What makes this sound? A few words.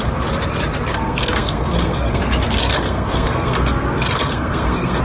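coins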